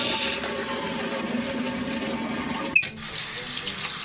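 Water running, as from a sink tap, in two stretches: a steady run, a short break with a click about three seconds in, then a brighter run.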